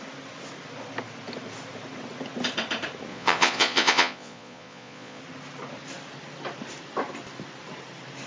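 Wooden parts of a kneeling chair clattering as the bolted seat boards are swung on their pivot bolts: a quick run of sharp clicks about two and a half seconds in, a louder rattle of about ten clicks just after, then a few single knocks. A low steady hum sits underneath.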